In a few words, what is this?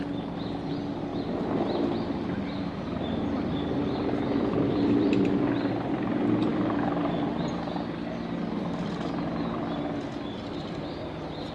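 engine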